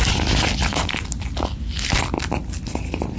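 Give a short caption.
A cat chewing and biting on a piece of food, with irregular crunching crackles.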